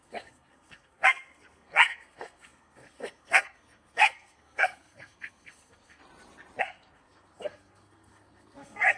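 Dutch Shepherd puppy barking in short, sharp single barks, about ten of them at uneven intervals: the aroused barking of a young dog worked up in a protection-training game.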